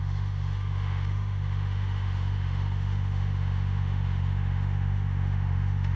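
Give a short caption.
Kubota tractor's diesel engine running steadily, pulling a rotary tiller, with a constant low hum.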